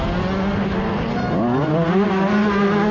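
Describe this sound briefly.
Yamaha YZ125 two-stroke single-cylinder engine running under hard throttle.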